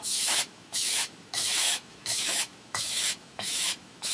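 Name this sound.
paintbrush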